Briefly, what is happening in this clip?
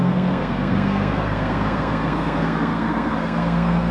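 A small car driving past close by.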